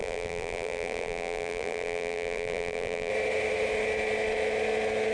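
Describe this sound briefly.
Radio-controlled scale MD 369 helicopter running, with a loud, steady whine from its drive and rotors as it comes in, hovers low and sets down.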